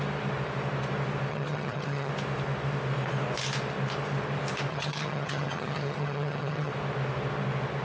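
Steady low background hum, with a handful of sharp clicks and crackles around the middle as a plastic water bottle is handled over a paper plate of acrylic paint.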